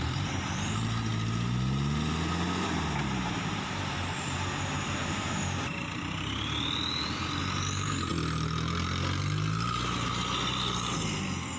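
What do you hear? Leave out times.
Heavy diesel engines of a mud-stuck light truck and a JCB tracked excavator running under load.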